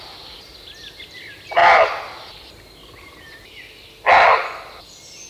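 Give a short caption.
An animal calling.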